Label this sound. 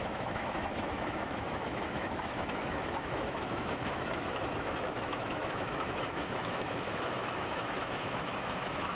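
steam train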